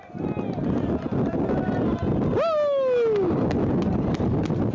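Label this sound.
shouting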